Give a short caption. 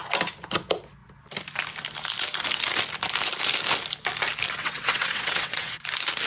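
Thin clear plastic bags crinkling in the hands.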